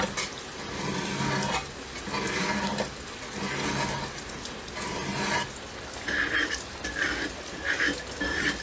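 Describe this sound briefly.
Metal being worked by hand.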